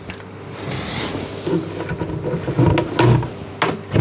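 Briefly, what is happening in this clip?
Aquarium cabinet door being unclipped from its quick-release fittings and lifted off.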